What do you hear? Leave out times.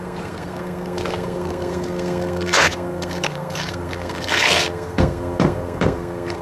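Hammer blows driving a raised roofing nail head back down flush into an asphalt shingle.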